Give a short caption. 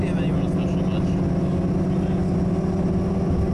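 Inside a 2003 New Flyer DE40LF hybrid bus at highway speed: the Cummins ISB diesel pulls steadily under the Allison EP40 hybrid drive.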